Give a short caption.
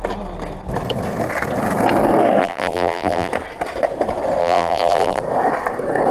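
Skateboard wheels rolling on pavement, with sharp clacks from tricks and landings, recorded close to the board.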